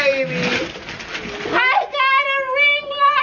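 Wrapping paper being torn off a present, then a long, high-pitched excited squeal held for nearly two seconds.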